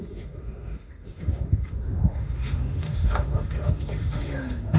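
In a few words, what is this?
handling noise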